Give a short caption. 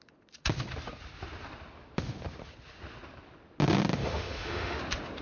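Aerial firework shells bursting overhead.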